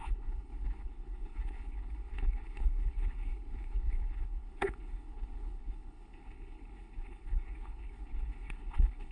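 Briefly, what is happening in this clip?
Mountain bike rolling down a dirt singletrack, heard through a bike-mounted action camera: a steady low, jittery rumble of the tyres on the bumpy trail shaking the camera, with occasional sharp knocks and rattles as it hits roots and rocks.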